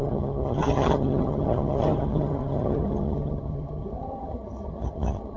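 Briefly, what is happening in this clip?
Dashcam recording of a car on the road: steady engine and road noise.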